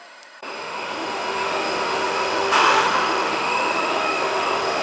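Steady mechanical hum and whine of a cable car station's drive machinery, heard from inside a gondola cabin moving through the station. It starts suddenly about half a second in, with a brief louder rush about three seconds in.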